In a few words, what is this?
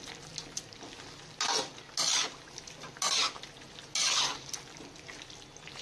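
spatula stirring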